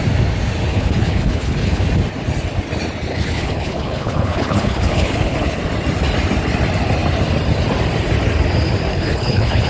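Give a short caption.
Freight train of autorack cars rolling past close by, a steady rumble of steel wheels on rail.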